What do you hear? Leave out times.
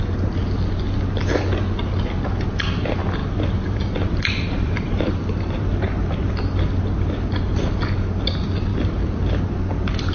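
Close-up eating sounds: wet biting and chewing of octopus in a thick sauce, with a few short sharp smacking clicks.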